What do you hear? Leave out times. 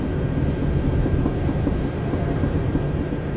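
Steady low mechanical rumble with a faint constant whine.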